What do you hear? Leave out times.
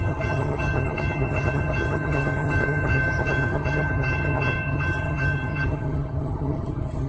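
An approaching train, heard as a low rumble.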